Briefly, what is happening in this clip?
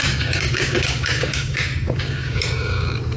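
Manual caulk gun laying beads of adhesive, its trigger and plunger rod clicking sharply with each squeeze.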